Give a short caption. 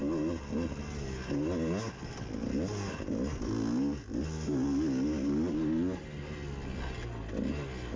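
Dirt bike engine revving up and down continuously as the throttle is worked.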